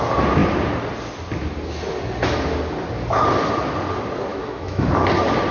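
Ten-pin bowling alley sounds: bowling balls thudding onto the lanes and pins crashing. There are several sharp impacts a second or so apart, each followed by a brief clatter.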